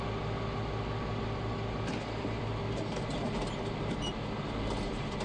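Tractor engine running steadily, heard from inside the cab as a constant low drone, with a few faint clicks or rattles over it.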